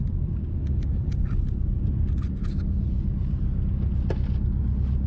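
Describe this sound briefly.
Car engine and road rumble heard from inside the cabin while driving.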